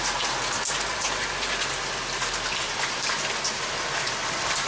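Steady rain hiss, with scattered drops ticking on a wet wooden deck.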